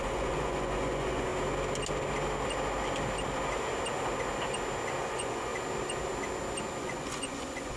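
Steady road and engine noise heard inside a moving car's cabin. A single sharp click a little after one and a half seconds in, then a turn-signal indicator ticking evenly about every two-thirds of a second as the car nears a junction.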